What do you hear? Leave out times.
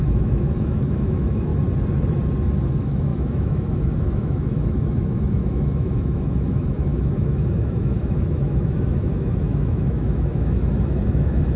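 Steady cabin noise of a jet airliner in flight: the engines and rushing air as heard from a window seat.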